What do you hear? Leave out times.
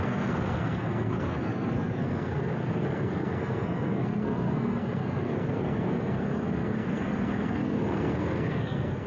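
Road traffic heard from a moving motorcycle: the bike's engine and the surrounding cars and motorcycles running in slow traffic, a steady mix of engine and road noise.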